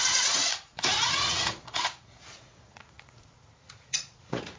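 Milwaukee cordless driver with a quarter-inch nut driver bit running in two short bursts, backing screws out of a refrigerator's sheet-metal back cover, then a brief third burst. Two light clicks near the end.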